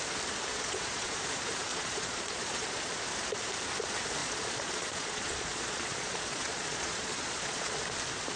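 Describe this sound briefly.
Steady rain falling during a thunderstorm, pattering on surfaces. A few sharp single ticks stand out.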